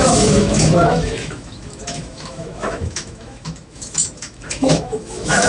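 Low voices murmuring at first, then a quieter stretch with a few faint sharp clicks of coins being handled, and voices rising again near the end.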